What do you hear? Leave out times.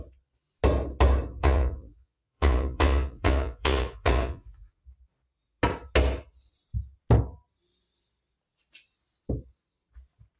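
Soft-faced mallet knocking the aluminium crankcase halves of a Norton Commando 850 engine together over the crankshaft.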